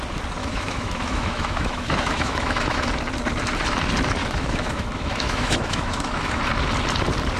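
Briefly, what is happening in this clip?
Wind rushing over the microphone of a mountain bike riding dirt singletrack, with tyre noise and scattered knocks and rattles from the bike over bumps.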